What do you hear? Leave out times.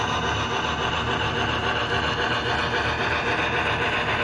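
Steady running sound of an HO-scale Union Pacific articulated steam locomotive model and its tender moving along the layout.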